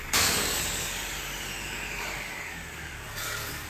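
A sudden loud metallic clang from a steel concrete fence-panel mold about a third of a second in, followed by a ringing whose tones slowly fall in pitch as it fades over about three seconds, over a steady low workshop hum.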